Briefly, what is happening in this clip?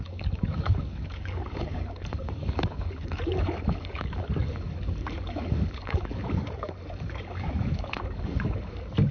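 Kayak being paddled on calm water: the paddle dipping and dripping, with scattered taps and knocks of the paddle and the handheld phone, over a steady low rumble.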